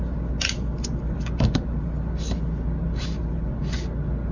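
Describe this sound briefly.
Magnetic fidget slider being worked by hand, its plastic halves sliding and snapping into place: a series of irregular sharp clicks.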